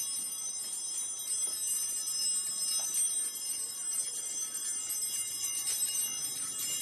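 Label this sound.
church bell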